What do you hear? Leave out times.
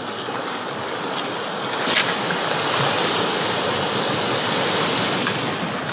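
Sea surf washing and surging against shoreline rocks, a steady rush of water.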